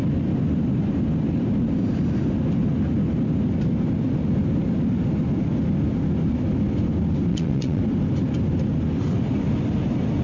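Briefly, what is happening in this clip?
Cabin noise of an Airbus A320-232 in flight, heard from a window seat: a steady low rumble of its IAE V2500 engines and the air rushing past the fuselage.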